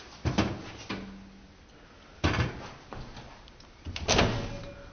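Over-the-range microwave door being handled, opened and pushed shut, giving several clunks and knocks. The loudest comes about four seconds in.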